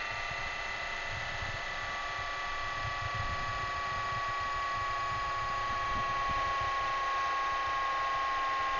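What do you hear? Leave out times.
Panasonic NV-HD635 VCR's tape transport running.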